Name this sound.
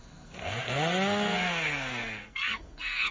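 chainsaw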